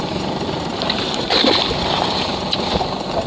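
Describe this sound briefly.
Knocks and bumps from handling a freshly caught zander aboard a small boat.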